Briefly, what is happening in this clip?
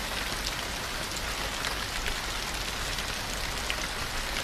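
Steady rain: an even hiss dotted with many small drop ticks, swelling slightly in places.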